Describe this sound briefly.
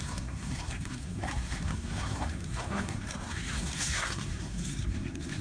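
Shallow water sloshing and trickling, and plant stems rustling and snapping in irregular crackles, as hands work through a clump of water plants, over a steady low rumble.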